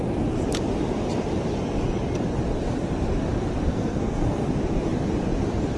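Ocean surf breaking on a beach with wind rumbling on the microphone, a steady rushing noise. A few faint clicks come in the first couple of seconds.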